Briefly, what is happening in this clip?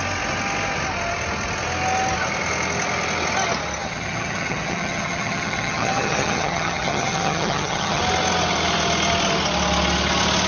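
Diesel engines running steadily.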